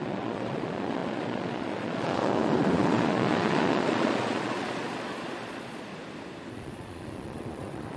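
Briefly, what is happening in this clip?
Small ocean waves breaking and washing up a sandy beach.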